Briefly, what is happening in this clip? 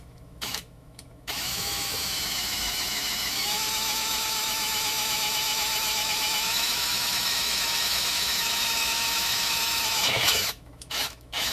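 Cordless drill turning a combined M5 drill and M6 tap bit into the cast aluminium housing of a Tesla large drive unit. A few light clicks come first.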